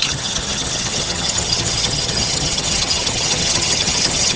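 K'nex model V8 engine running, driven by its electric motor: a steady whirring noise of the turning plastic crankshaft, rods and pistons.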